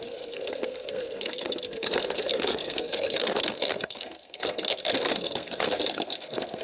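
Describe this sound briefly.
Mountain bike riding over a rocky dirt trail: a steady, loud clatter and rattle of the bike and its tyres jolting over stones.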